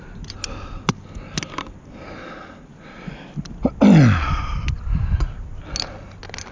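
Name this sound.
breathing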